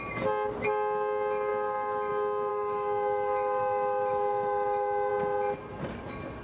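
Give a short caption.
Diesel locomotive's multi-chime air horn.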